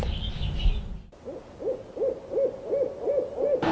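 About a second in, a man's speech stops. After a brief gap comes a string of about seven short, evenly spaced hooting notes, about three a second, each rising and falling in pitch.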